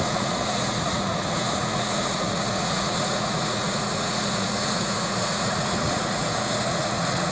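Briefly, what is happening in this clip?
John Deere 9680 WTS combine harvester running at work while cutting wheat: the steady drone of its diesel engine and threshing machinery, growing gradually louder as the combine draws closer.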